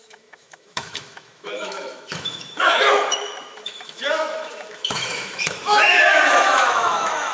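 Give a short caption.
A volleyball bouncing and being struck on a sports-hall floor, with short sharp knocks throughout.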